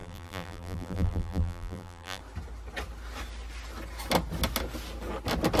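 A dash pad being tugged and worked loose from its clips, giving scattered clicks, knocks and rattles, with a quicker run of sharper clicks about two-thirds of the way through.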